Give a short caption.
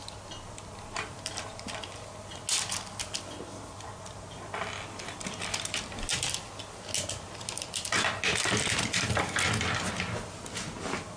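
Plastic K'nex rods and connectors clicking and rattling as pieces are handled and snapped onto a model. Scattered small clicks.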